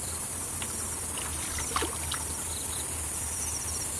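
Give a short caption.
Steady high-pitched chirring of insects, with a few faint splashes of hands groping in shallow muddy water.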